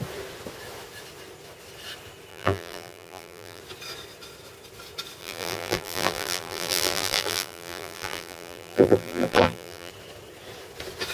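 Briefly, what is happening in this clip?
Wooden boards being handled, slid and set down on a table-saw top: scattered soft knocks and scrapes.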